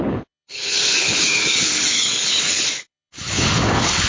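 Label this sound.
zipline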